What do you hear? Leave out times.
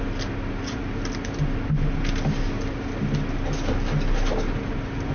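Trading cards and a clear plastic card sleeve handled close to the microphone: scattered light clicks, taps and rustles of card stock and plastic as a card is slid into the sleeve. A steady low hum runs underneath.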